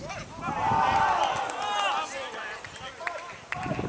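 Footballers shouting on the pitch: a long, loud raised shout with shorter calls about a second in, followed by a few sharp knocks near the end.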